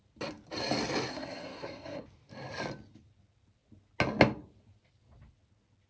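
A ceramic plate sliding and scraping on a stainless steel counter, in a longer stroke and then a shorter one. A sharp clack a little after four seconds is the loudest sound.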